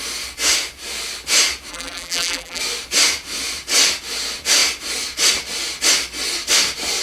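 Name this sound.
breathing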